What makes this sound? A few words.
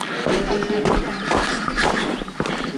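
footsteps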